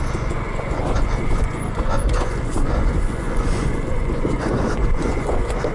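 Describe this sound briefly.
Electric dirt bike (Alta Redshift MXR) riding down a steep, rutted dirt-and-rock descent: a steady rumble with tyres crunching and the chassis rattling and knocking over stones, and a faint steady high whine.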